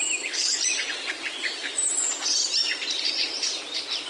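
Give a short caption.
Small birds chirping and twittering continuously, a dense chatter of many short, quick high calls over a faint steady hiss.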